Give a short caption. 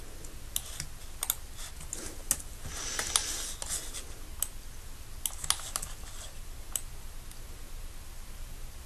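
Computer keyboard keys and mouse buttons clicking at irregular intervals.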